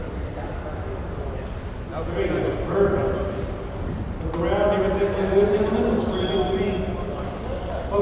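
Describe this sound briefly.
Indistinct voices talking in a large echoing gym hall, over a steady low background din, with a few short clicks.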